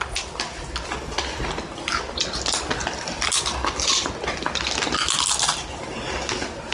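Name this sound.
potato chips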